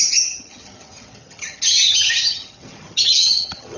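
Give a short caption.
A group of lovebirds chattering and squawking.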